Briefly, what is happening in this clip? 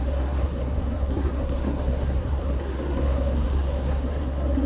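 Boat engine running with a steady low rumble and a constant hum, with wind buffeting the microphone and water rushing past the hull.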